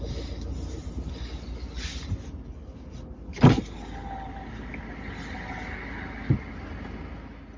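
Car engine idling, heard from inside the cabin as a steady low hum. There is a short sharp knock about three and a half seconds in and a lighter one near six and a half seconds.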